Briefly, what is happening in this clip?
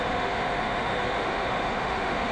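Caterpillar D8T dozer's C15 diesel engine running steadily.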